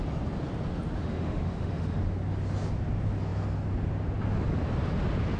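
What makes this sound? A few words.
vehicle engine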